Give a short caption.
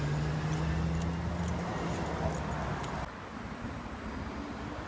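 A TTC Orion VII city bus drives past with a steady engine hum over road traffic noise.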